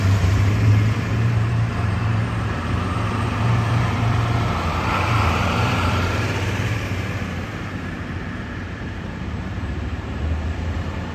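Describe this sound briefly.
Large diesel farm tractors driving slowly past one after another, including an International 1086, their engines running with a steady low drone.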